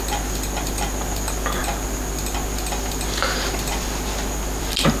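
Computer mouse clicking a few times, the clearest clicks about three and four and a half seconds in, over a faint steady hiss and hum.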